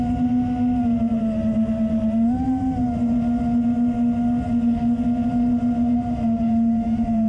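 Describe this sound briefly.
FPV quadcopter's four brushless motors (Xing 2306 2450kv) and propellers whining with throttle.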